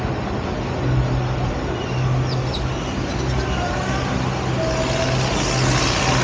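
Outdoor city background: a steady low hum under an even wash of noise.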